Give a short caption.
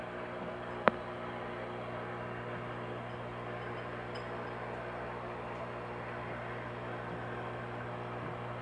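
Steady low hum of an aquarium's hang-on-back filter motor running, over a faint hiss.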